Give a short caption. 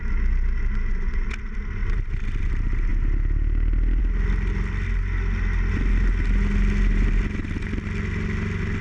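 Harley-Davidson Ironhead Sportster XL1000 air-cooled V-twin running under way on the road, heard from the bike itself.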